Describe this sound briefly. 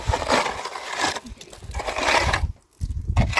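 Steel trowel scraping wet cement mortar across a concrete block wall in three long strokes, with short pauses between them.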